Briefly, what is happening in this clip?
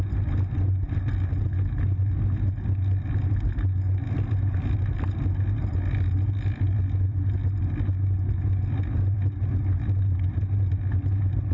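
A bicycle rolling along an asphalt path, heard through a seat-mounted action camera: a loud, steady low rumble of road vibration and wind, with frequent small knocks.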